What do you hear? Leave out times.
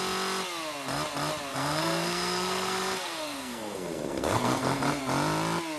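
Small two-stroke top-handle chainsaw being test-run, revved up and back down to idle again and again.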